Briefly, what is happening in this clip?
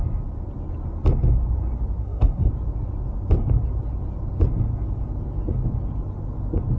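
Low, steady rumble of a car driving, road and engine noise heard from inside the cabin, with occasional short knocks.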